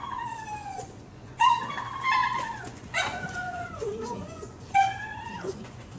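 A dog whining and yelping in a series of about four high calls, each falling in pitch, the loudest about one and a half seconds in.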